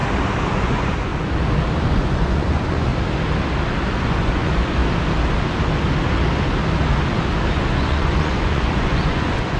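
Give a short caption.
Steady rush of river water flowing past, an even noise with no let-up.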